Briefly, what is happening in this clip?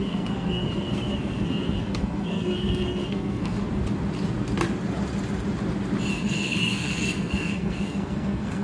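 Steady low background hum, with several short high squeaks and a few light taps as a cardboard smartphone box and its inner accessory tray are handled.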